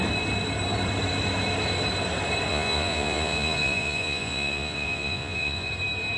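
Indian Railways diesel locomotive passing close by as the train arrives and brakes. A deep engine rumble runs under a steady high squeal from the braking wheels.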